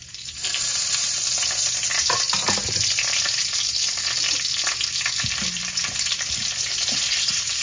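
Fenugreek, mustard, fennel and black cumin seeds sizzling in hot oil as they are tempered: a steady hiss that starts about half a second in, with a few light knocks.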